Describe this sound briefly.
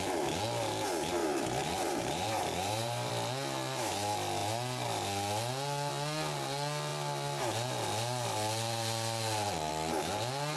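Two-stroke chainsaw cutting into a big tree trunk.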